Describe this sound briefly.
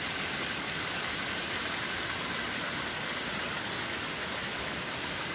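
Water of a small waterfall running and splashing down a rock face, a steady hiss.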